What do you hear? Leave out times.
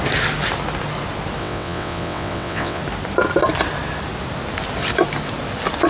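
A flat granite cooking slab set down and shifted on the fire-pit rocks so it sits level.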